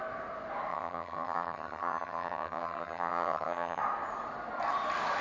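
A dog barking repeatedly, about two barks a second, while running an agility course. Near the end, applause starts.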